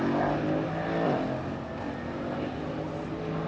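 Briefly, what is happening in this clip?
Mercedes-AMG GT4's 4.0-litre twin-turbo V8 accelerating past on track, its note climbing in pitch and loudness.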